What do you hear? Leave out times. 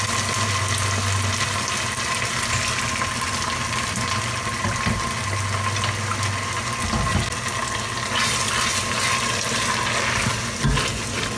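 Risotto sizzling and bubbling in a pot as hot vegetable broth is ladled in over the toasted arborio rice and stirred with a silicone spatula.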